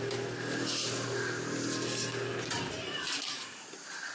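Light clicks and rustles of hands working a cheese slice out of a plastic cookie cutter on a countertop, over a low steady hum that stops about three seconds in.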